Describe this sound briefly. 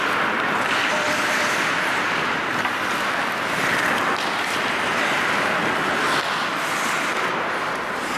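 Steady hiss of an ice rink during play, with skate blades scraping the ice now and then.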